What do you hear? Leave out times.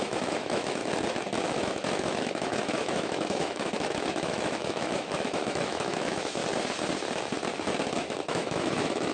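Fireworks barrage: rapid, continuous crackling and banging of many bursts.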